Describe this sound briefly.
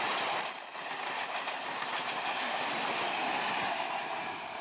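EMU local train running past close by, wheels clattering over the rail joints.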